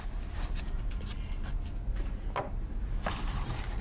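A few light knocks and handling noises as cardboard shock-absorber boxes are moved about, over a steady low hum.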